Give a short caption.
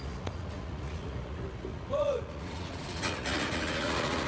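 Low steady rumble of vehicle or engine noise.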